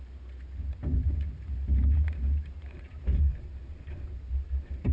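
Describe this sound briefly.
A few irregular knocks and thuds in a small aluminium boat.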